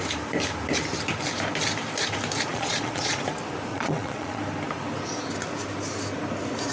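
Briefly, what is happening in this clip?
Hand wire whisk stirring sifted flour mixture into a thin cake batter in a plastic bowl.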